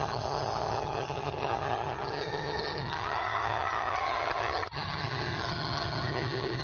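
Basketball game sounds in a large sports hall: the ball bouncing on the wooden court, short squeaks from players' shoes, and players' voices calling out. The sound drops out briefly a little after four and a half seconds in.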